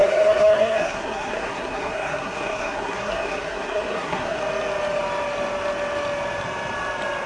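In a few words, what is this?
hoist motor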